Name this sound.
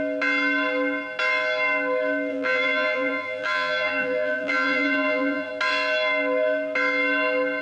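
church bell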